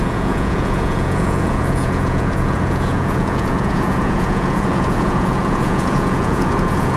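Cabin of a 2003 Pontiac Grand Am GT driving with the windows down: steady road and tyre noise with a constant low hum from the front of the car. The hum is the sign of a bad front wheel bearing.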